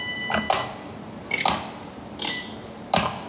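Wooden shogi pieces clacking: pieces are set down sharply on the wooden board and the piece stand, giving four separate clicks less than a second apart.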